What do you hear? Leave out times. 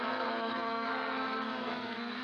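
MJX Bugs 2W quadcopter's brushless motors and propellers buzzing in flight, heard from a camera mounted on the drone.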